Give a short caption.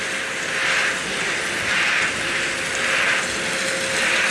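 Corn curl snack production machinery running.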